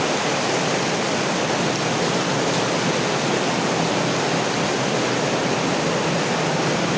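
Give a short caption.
Water rushing steadily through a mine drainage culvert, a constant even rush with no breaks.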